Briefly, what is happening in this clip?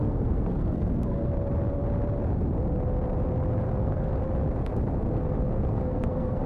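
Motorcycle engine pulling up through the revs.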